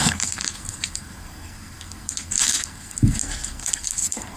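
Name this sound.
card wrapper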